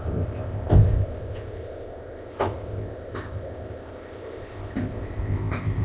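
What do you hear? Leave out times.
Schindler 3300 elevator.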